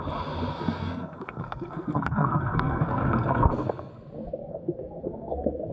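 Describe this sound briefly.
A diver breathing underwater.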